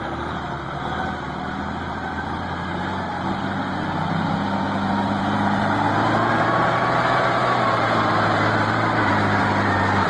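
Diesel engine of an old Mercedes-Benz logging truck, loaded with logs, running steadily at low speed and growing louder as the truck comes closer.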